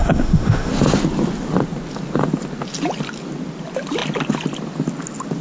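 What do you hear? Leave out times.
A hooked pike splashing and swirling at the surface right beside an inflatable boat as it is played toward the landing net, with light clicks and knocks of the tackle.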